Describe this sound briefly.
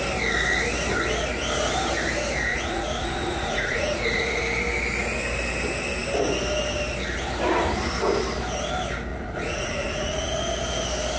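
Electric 1/10-scale RC drift cars (an MST RMX and a Sakura D4) running a drift course.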